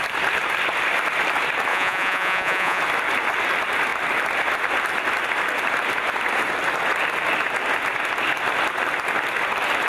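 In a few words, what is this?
audience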